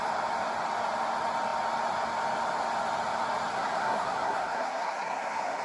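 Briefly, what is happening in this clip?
Hand-held hair dryer running steadily, blowing warm air onto a wet guinea pig's fur, its airflow carrying a faint steady whine.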